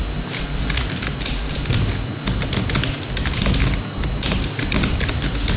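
Typing on a computer keyboard: an irregular run of quick key clicks as a short phrase is typed, over a steady low hum.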